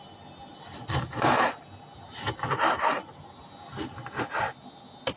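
Kitchen knife cutting tomato wedges on a plastic cutting board: a sharp tap of the blade just after the start, then several short rasping cuts in three groups, the loudest about one and a half seconds in, and another tap near the end.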